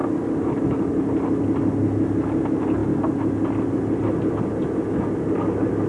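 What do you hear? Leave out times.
Boat engine running at a steady drone, with a few light knocks on the deck.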